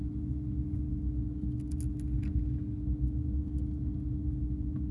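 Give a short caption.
A dwarf hamster nibbling dry food from a ceramic bowl.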